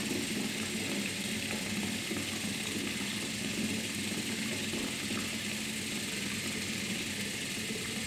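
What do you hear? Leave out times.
Tap water running steadily into a bathroom washbasin with a person's head down in it.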